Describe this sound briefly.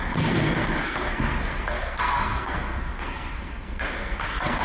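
Table tennis rally: the celluloid ball clicks off bats and bounces on the table in an irregular series of sharp taps.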